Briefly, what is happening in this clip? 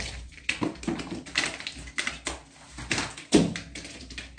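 Irregular knocks, thumps and scuffs of baby monkeys clambering, jumping and landing on tiled surfaces.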